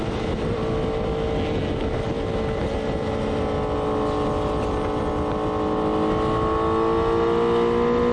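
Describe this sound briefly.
BMW S1000RR inline-four sports-bike engine at track speed, heard from onboard over steady wind rush. The engine note rises and falls with the throttle through corners and gear changes.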